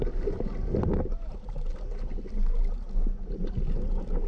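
Wind rumbling on the microphone over water splashing around a line of kayaks on a lake, with a couple of short knocks about half a second in.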